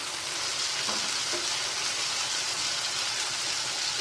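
Chopped tomatoes and onions sizzling in hot oil in a frying pan with a steady hiss, stirred with a wooden spatula.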